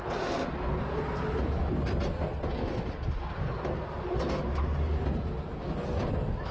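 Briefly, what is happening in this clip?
Sunkid-Heege Jungle Loop swing ride in motion, heard from the seat: a low rumble that swells and fades as the gondola swings, with scattered knocks and wind on the microphone.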